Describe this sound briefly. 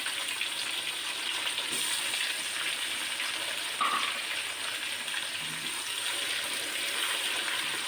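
Raw chicken pieces sizzling in hot oil with fried onions in a karahi.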